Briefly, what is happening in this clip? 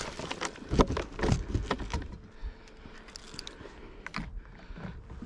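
Water sloshing and splashing around a fishing kayak, with irregular knocks and rattles of gear, while a hooked striped bass is fought on a spinning rod.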